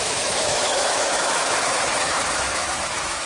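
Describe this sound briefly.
Gauge 1 Aster live steam Schools Class model locomotive running with a freight train of tinplate and wooden wagons, a steady noisy run of wheels on track and steam.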